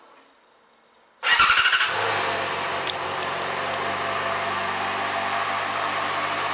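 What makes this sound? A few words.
motorcycle engine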